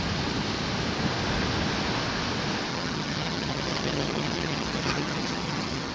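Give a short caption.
Sea surf washing against shore rocks, a steady rushing that swells louder now and then, with some wind.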